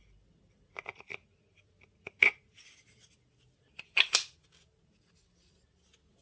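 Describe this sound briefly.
Electric drill in a drill stand running steadily while its bit bores into a wooden plate, the cutting noise swelling each time the bit is fed into the wood.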